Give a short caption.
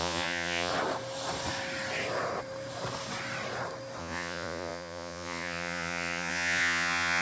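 Dyson DC33 vacuum cleaner running with a steady motor whine, its nozzle pushed back and forth over stair carpet in short strokes that make the suction noise surge.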